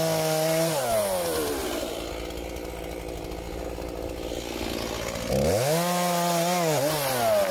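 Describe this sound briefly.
Stihl MS 231 two-stroke chainsaw revving and cutting wood, its pitch sagging under load and recovering. It drops back to idle between several short cuts.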